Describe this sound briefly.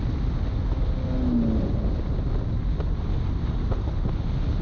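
Steady rumble of wind buffeting the microphone, mixed with road noise from a car driving along at speed.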